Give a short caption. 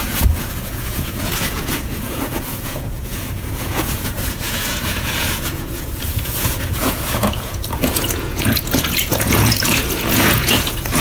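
Long egg-crate foam sponge, wet with water and dish detergent, pressed and rolled by hand in a plastic tub: soft wet squelching and crackling of the foam.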